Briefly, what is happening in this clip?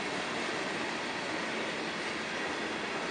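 Florida East Coast freight train's hopper cars rolling steadily past: a constant rush of wheel-on-rail noise with faint high ringing tones running through it.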